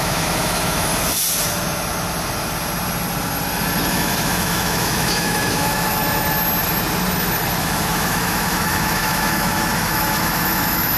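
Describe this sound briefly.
A utility boom truck's engine and hydraulics running steadily, with whining tones that rise and fall several times as the boom is worked.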